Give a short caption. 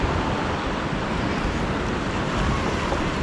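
Small waves washing up onto a sandy beach as a steady, even surf sound.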